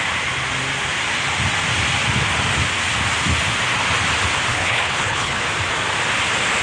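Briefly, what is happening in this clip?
Steady running noise inside a Bangkok Purple Line metro car, with a faint steady whine.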